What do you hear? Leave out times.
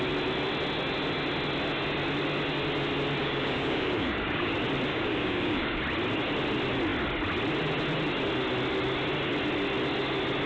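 Syma X5C-1 quadcopter's four small brushed motors and propellers, heard up close through its own onboard camera: a loud, steady buzzing whine whose pitch drifts up and down as the motor speeds change in flight.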